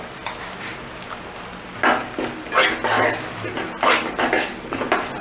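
Steel spoon scraping and clinking against a metal pan while stirring spice powders into a thick fried onion paste. The strokes start about two seconds in and come in an uneven run, several a second.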